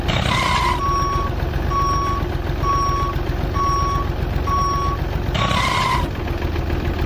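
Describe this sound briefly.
Steady engine drone of a miniature tractor.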